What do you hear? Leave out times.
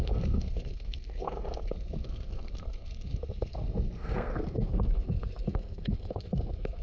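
Underwater ambience heard through a GoPro housing.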